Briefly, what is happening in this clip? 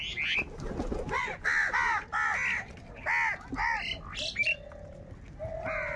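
A flock of house crows cawing.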